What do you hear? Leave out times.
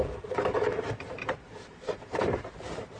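Plastic dash trim covers being handled and fitted around a steering column.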